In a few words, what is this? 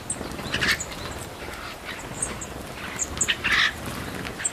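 birds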